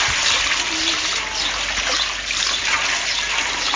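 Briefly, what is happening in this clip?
Water running from a hose into a metal basin, splashing over large balls of noodle dough as a hand rinses them.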